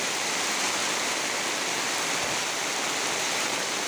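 Muddy floodwater rushing down a village lane in a flash flood, a steady, unbroken rush of fast-flowing water.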